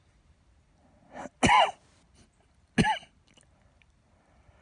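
A person coughing twice, about a second and a half apart.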